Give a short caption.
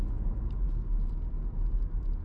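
Car driving on city streets, heard inside the cabin: a steady low rumble of engine and tyres.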